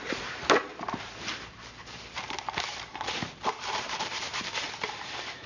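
Irregular clicks, knocks and rustling of a person moving about and handling parts in a workshop.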